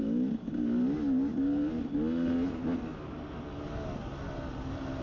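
A vehicle engine running under changing throttle. Its pitch rises and falls repeatedly in the first half, then holds steadier toward the end.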